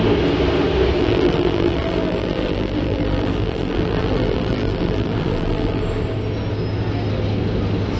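Scania N230UD bus's diesel engine and driveline running under way, heard inside the passenger saloon as a steady drone whose pitch shifts slowly with road speed; the uploader calls the bus a tired beast. A brief high beep sounds near the end.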